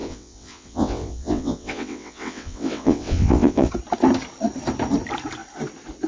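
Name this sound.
pig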